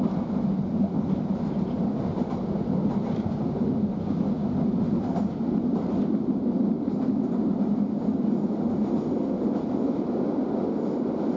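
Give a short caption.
Class 483 electric train (ex-London Underground 1938 tube stock) running along the line, heard inside the carriage: a loud, steady noise of the train in motion, with wheels on the rails.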